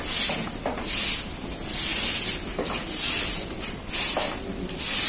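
Soft grass broom swept across a bare concrete floor: a swishing hiss with each stroke, about one stroke a second.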